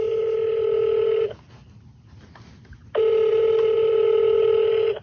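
Ringback tone from a smartphone's loudspeaker on speakerphone: two steady rings, each about two seconds long, with a pause of about a second and a half between them. The called line is ringing and has not yet been answered.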